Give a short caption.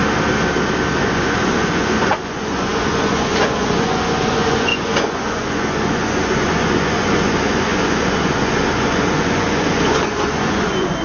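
Caterpillar TL943 telehandler's diesel engine running steadily at raised revs.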